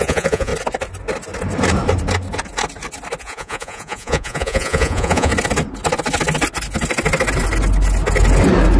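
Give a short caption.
Rubbing and scraping on a van's painted sheet-steel cargo floor, in irregular back-and-forth strokes. First a rust-eraser block scrubs at rust and grime.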